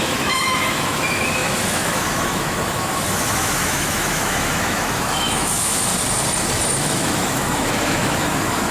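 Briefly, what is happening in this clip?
Kintetsu electric train slowly pulling into the station, a steady rumble of wheels on rail.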